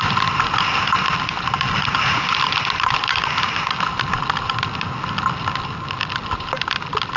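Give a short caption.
Skis sliding and scraping over snow, heard from a helmet camera.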